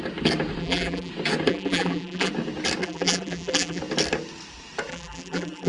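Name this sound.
ratchet wrench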